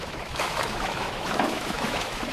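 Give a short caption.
Irregular splashing of sea water, several loud splashes among them, as a large harpooned halibut thrashes at the surface beside the boat. Steady wind and boat noise run under it.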